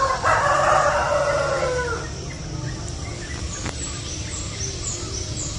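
A rooster crowing once, a single call of about two seconds that falls in pitch at its end, followed by a few short, high bird chirps.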